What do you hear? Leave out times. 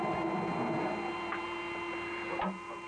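A steady electrical hum with a faint mechanical whir, broken by scattered clicks and sharp knocks.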